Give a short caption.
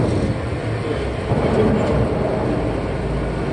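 Canal express boat's diesel engine running steadily under way, a loud low drone with rushing water and wind.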